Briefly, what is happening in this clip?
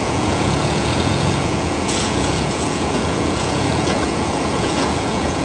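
Tractor diesel engine running steadily, a continuous hum with no change in speed.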